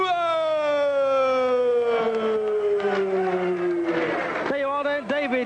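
A boxing ring announcer's voice drawing out the surname "Tua" in one long call of about four seconds, falling slowly in pitch, with crowd noise swelling beneath it in the second half. Ordinary commentary speech takes over near the end.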